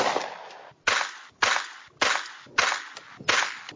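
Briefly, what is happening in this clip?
9mm Glock pistol firing GECO full-metal-jacket rounds through its factory barrel: nine shots in a steady string.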